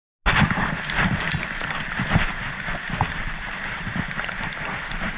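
Silence, then about half a second in, wind noise on the microphone begins, with irregular low thumps and rustling from someone walking with the camera along a grassy, muddy bank. A sharp click stands out about one and a half seconds in.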